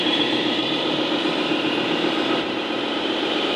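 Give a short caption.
Radio-controlled model tipper truck running steadily: a continuous, even mechanical engine-like hum.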